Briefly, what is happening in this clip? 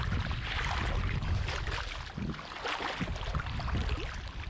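Footsteps wading through shallow seawater, splashing irregularly with each stride, over a low rumble of wind on the microphone.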